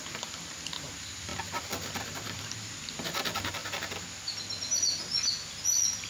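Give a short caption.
Two cats chewing dry kibble, crunching in quick crackly clusters.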